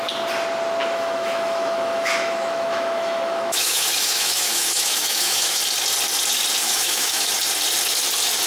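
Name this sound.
running water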